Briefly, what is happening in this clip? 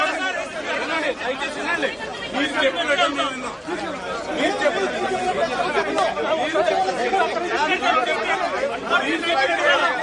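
A crowd of people talking over one another: a continuous babble of many overlapping voices with no single speaker standing out.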